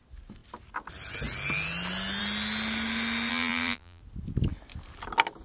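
A small handheld electric rotary tool starts about a second in, spins up with a rising whine and runs steadily for about three seconds before cutting off abruptly. Light knocks and the clink of handled metal parts come before and after it.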